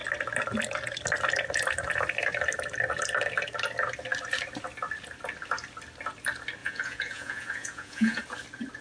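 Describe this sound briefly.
Water dripping and trickling from cup to cup down a homemade water clock of stacked plastic cups: a faint, continuous, irregular patter of small drips.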